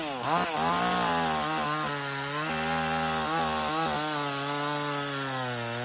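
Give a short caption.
58cc two-stroke petrol chainsaw running under load as it cuts rounds off a log, its engine pitch wavering as the chain bites into the wood, with a few quick dips and rises in pitch.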